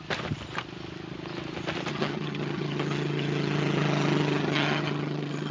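Engine of a passing motor vehicle: a steady low drone that grows louder to a peak about four seconds in, then fades away. A few sharp knocks in the first second.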